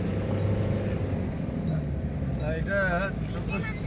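Steady low drone of a car's engine and road noise, heard from inside the cabin while driving. A faint pitched hum fades out during the first second and a half.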